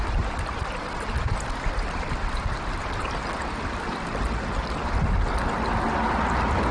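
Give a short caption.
Shallow mountain river running over rocks, a steady rush of water.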